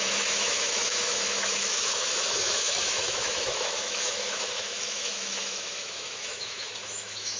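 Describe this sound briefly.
Toyota Hilux 3.0 D-4D four-cylinder turbodiesel pickup driving away, its engine hum growing steadily fainter, with insects buzzing.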